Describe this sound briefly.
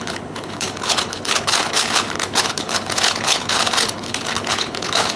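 A 5x5x5 V-Cube puzzle cube's plastic layers clicking and clacking as they are turned in quick runs of moves, with a few short pauses between runs.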